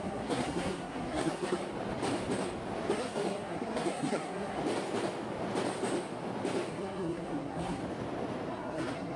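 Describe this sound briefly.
JR East E657-series electric limited-express trains running through on the elevated line: a loud, continuous rolling of wheels on rail with a fast, even clickety-clack over the rail joints.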